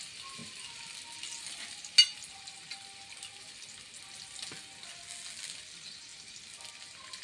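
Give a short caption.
Food deep-frying in a wok of hot oil, sizzling steadily, while a metal spatula repeatedly scrapes and knocks against the wok as the pieces are stirred.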